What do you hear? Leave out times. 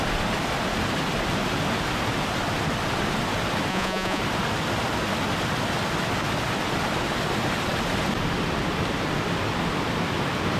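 Small mountain-stream waterfall pouring into a rock pool: a loud, steady rush of falling water.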